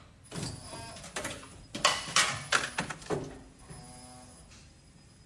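Older injection molding machine, retrofitted with a servo drive, running through a cycle: a steady hum with a run of loud metallic clanks and knocks between about a half and three and a half seconds in.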